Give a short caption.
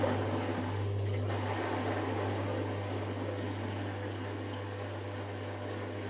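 Miele Professional PW6055 washing machine drum turning through one wash rotation: steady motor hum with water and wet laundry sloshing and tumbling.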